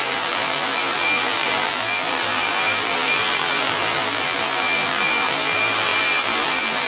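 Table saw running and cutting wood boards to size: a steady loud noise with a thin, steady high whine from the spinning blade.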